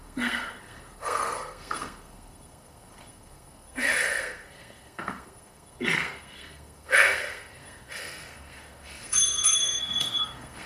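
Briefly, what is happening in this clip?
A series of sharp, breathy exhales during a dumbbell exercise.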